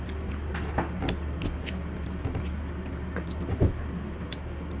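A child chewing a chocolate-and-almond-coated ice cream bar: scattered small clicks and smacks of eating, the most noticeable about a second in and near the end, over a steady low hum.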